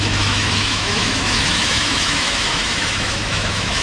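Steady rushing street noise with a low hum underneath; the hum stops about three and a half seconds in.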